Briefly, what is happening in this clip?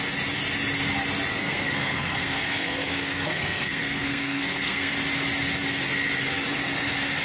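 Hydraulic guided-bend tester running as it bends a welded pipe test strap: a steady mechanical noise with a faint hum.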